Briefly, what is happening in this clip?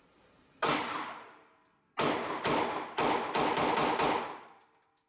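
Eight gunshots: a single shot.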